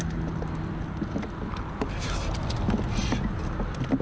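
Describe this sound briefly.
Clicks, taps and gravel scraping as hands scoop finger mullet off a gravel shore and drop them into a foam cooler.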